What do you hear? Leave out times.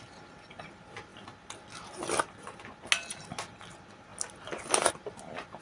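A person eating soup from a ceramic bowl with a wooden spoon.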